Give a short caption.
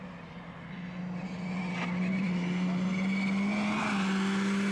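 Rally cars at speed, their engines revving hard and shifting up through the gears, with the pitch dropping in steps on downshifts and brief dips as the throttle lifts for corners. Three such dips.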